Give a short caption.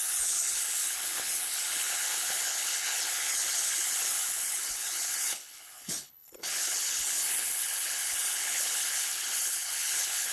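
Hypertherm Powermax1000 plasma cutter in gouge mode, scooping out the welds that hold a washer: a loud, steady hiss of arc and air jet.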